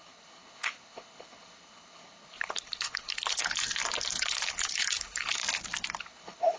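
A single sharp click about half a second in, then thick aloe vera gel pouring from a squeeze bottle into a plastic roll-on bottle: a dense, crackly, bubbly squelch lasting about four seconds, with a small wet pop near the end.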